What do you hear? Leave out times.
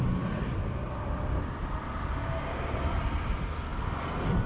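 Open-top double-decker bus running along a country road, heard from the open top deck with wind buffeting the microphone over a steady engine drone.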